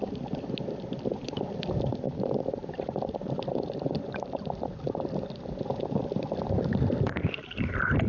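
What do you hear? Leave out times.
Muffled underwater sound from a camera below the surface: water sloshing and bubbling.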